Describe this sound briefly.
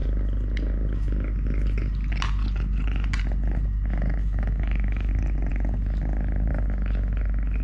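Domestic cat purring steadily.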